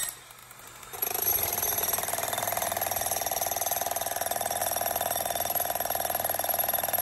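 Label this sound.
jackhammer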